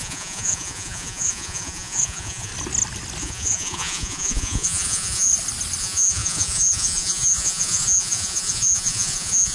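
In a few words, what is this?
insect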